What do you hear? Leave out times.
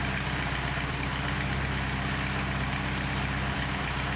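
Turbocharged Nissan KA24 2.4-litre four-cylinder idling steadily on a cold start, with the engine noise the owner tags as a rattle and is still chasing.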